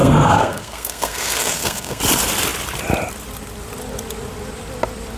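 Rustling and handling noise as the wooden box hive is handled, then honeybees buzzing in a steady hum around the hive from about three and a half seconds in.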